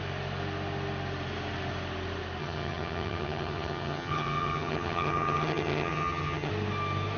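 Delivery truck engine running steadily. From about four and a half seconds in, its reversing alarm beeps about once a second as it backs up.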